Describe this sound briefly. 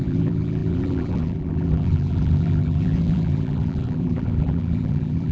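Vehicle engine running under load, heard from inside the cab while driving on an unpaved gravel road.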